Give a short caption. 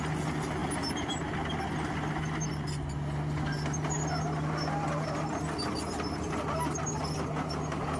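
Heavy diesel engine of earthmoving machinery running steadily.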